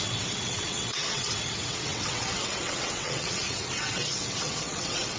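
Batter-coated green chillies (mirchi bajji) deep-frying in hot oil in a kadai: a steady sizzle, with one sharp tap about half a second in.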